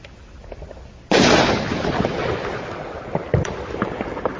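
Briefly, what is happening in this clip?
Consumer artillery shells fired one at a time from a mortar tube.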